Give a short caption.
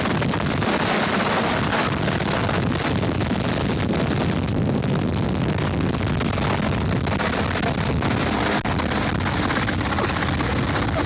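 Large helicopter hovering low overhead: steady, unbroken rotor and engine noise.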